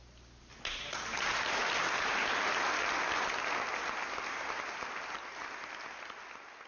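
The last piano chord fades away, then recital audience applause breaks out about half a second in, swells, and slowly dies down before cutting off abruptly near the end.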